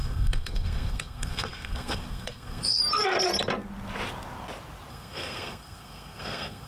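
Wood fire crackling with sharp pops in the open firebox of a cast-iron wood-fired oven, then the iron firebox door squealing on its hinges for about a second as it is swung shut, ending in a clack of the latch. A few soft, short sounds follow.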